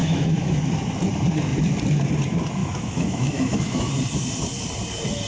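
South Western Railway Class 455 electric multiple unit running past on the adjacent track, a steady rumble of wheels on rail.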